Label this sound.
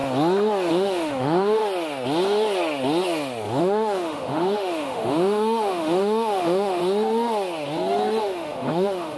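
chainsaw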